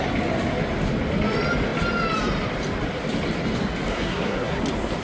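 Footsteps on stone paving with the noise of a busy pedestrian street and the voices of passers-by in the background.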